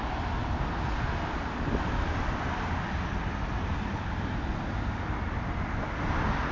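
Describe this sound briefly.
Outdoor street ambience of traffic, with a low rumble of wind on the microphone.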